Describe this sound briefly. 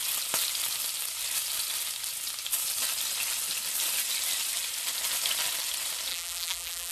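Chopped onion and green chillies frying in butter in a nonstick pan, a steady sizzling hiss.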